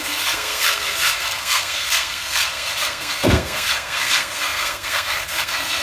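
Long-handled broom scrubbing a wet, soapy rug in repeated strokes, about two to three a second, with one loud thump about three and a half seconds in.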